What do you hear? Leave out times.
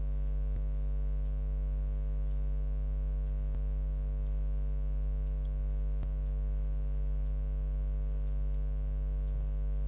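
Steady electrical mains hum with its stack of overtones, constant and unchanging, picked up by the recording chain between spoken passages.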